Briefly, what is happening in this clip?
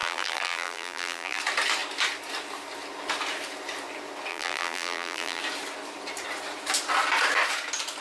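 Cardboard chicken nugget boxes being handled and people eating: irregular rustles, taps and clicks as nuggets are pulled out of the boxes.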